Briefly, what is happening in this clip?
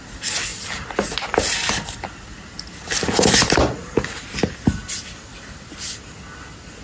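Smartphones handled on a wooden tabletop.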